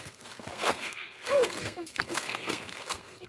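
Footsteps crunching over dry fallen leaves and dirt, an irregular run of crackles, with a brief voice sound about a second in.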